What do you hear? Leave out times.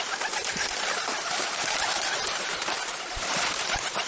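Two brief bird calls.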